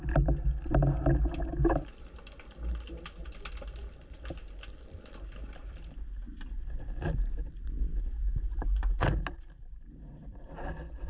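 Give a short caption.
Water noise picked up by a diver's camera, a steady low rumble of water and movement.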